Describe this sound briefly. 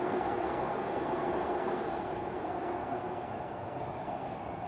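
Kawasaki C151 metro train running in an underground tunnel, heard from inside the carriage: a steady rumble of wheels on rail with a motor whine that slowly rises in pitch as the train gathers speed.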